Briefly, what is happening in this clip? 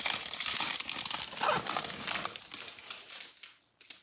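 Foil wrapper of a 2021-22 Prizm Draft Picks basketball card pack crinkling as it is handled and opened.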